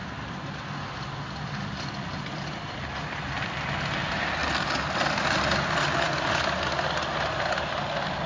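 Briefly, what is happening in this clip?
LGB G-scale Mallet model locomotive and coaches running on a garden railway: a steady low hum.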